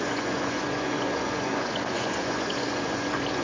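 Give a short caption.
Hot pot broth boiling in the pot at the table: a steady bubbling hiss, with a steady low hum underneath and a few faint clicks.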